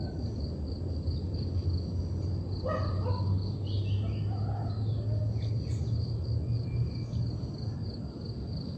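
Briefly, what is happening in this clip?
Rural ambience: insects trill steadily at a high pitch.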